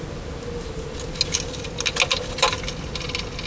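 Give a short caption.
MAG welding: a steady crackling hiss broken by several loud cracks as the arc is struck and stopped.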